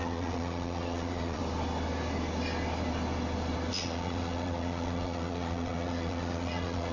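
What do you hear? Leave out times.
Diesel engine of a truck-mounted mobile crane running steadily under load while the hook block is winched up the telescopic boom.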